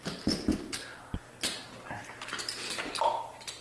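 Poker chips and cards being handled on a felt poker table: scattered sharp clicks and taps, with one louder clack about three seconds in.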